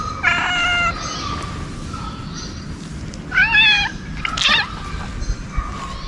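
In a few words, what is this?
cat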